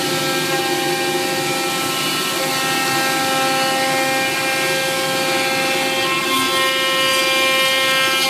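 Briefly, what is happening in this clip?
CNC router cutting a wood sheet.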